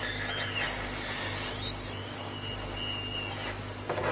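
Hot air gun blowing steadily, a constant rush of air with a low hum and a faint high whine that wavers in pitch. It is heating the hard factory glue at the corners of a laptop PCH chip to soften it for removal.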